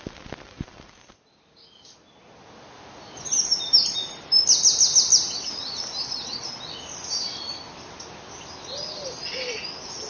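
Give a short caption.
Woodland birdsong.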